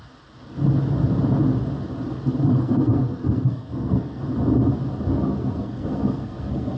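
Thunder: a clap breaks in suddenly about a second in and rolls on in several low swells, easing off slowly toward the end.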